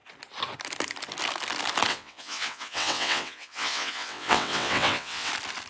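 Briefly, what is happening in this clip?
Toy packaging being crinkled and torn open.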